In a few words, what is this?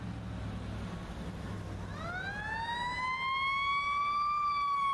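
fire engine siren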